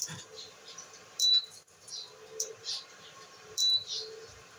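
Induction cooktop beeping, two short high beeps about two and a half seconds apart: the repeating warning that it does not detect the frying pan set on it. Faint scraping and clicking come between the beeps as the pan is shifted on the glass top.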